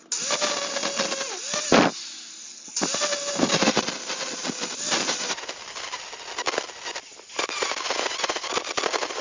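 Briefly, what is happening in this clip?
Angle grinder fitted with a wood-carving disc, grinding the bark and outer wood off a firewood log.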